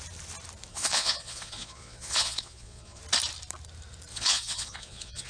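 Burnt TV screen being struck and broken in a bonfire: five sharp cracks about a second apart, with a low steady rumble underneath.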